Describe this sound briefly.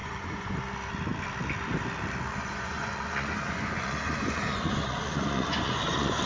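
Kubota M6040SU tractor's diesel engine running under load while it pulls a disc harrow through dry field soil, getting louder as it comes closer.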